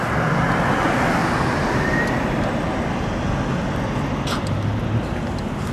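Road traffic on the street alongside: a steady hiss of passing cars' tyres and engines.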